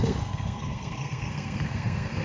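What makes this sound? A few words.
engine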